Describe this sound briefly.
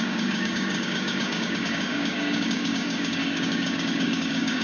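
IAME Gazelle 60cc air-cooled two-stroke kart engine running steadily at one even speed.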